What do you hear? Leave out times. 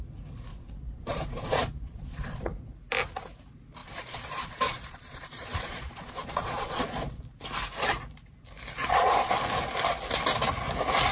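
Hands opening a bobblehead's cardboard box and packaging.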